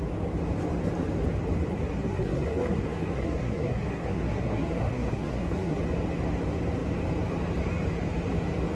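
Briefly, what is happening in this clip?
Steady running noise of a Jakarta KRL commuter electric train in motion, a dense low rumble without pauses.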